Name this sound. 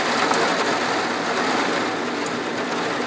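rain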